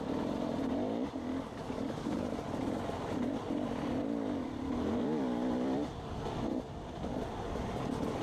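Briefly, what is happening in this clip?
Dirt bike engine heard from on the bike, revving up and falling back over and over as the throttle is opened and closed along a tight trail.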